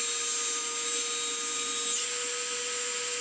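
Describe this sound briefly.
Rotoforge's electric motor spinning its die in reverse at speed while a hand-held drill bit, gripped in needle-nose pliers, cuts into the die's bore: a steady motor whine under a hissing, scraping grind of the bit cutting metal.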